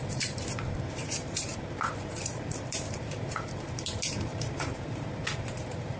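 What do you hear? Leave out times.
Chef's knife slicing shallots and working garlic cloves on a plastic cutting board: irregular sharp taps and clicks of the blade, with soft crackles as the papery garlic skins break.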